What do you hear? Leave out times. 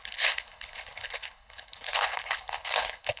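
Crinkling and rustling of plastic trading-card packaging as hockey cards are handled.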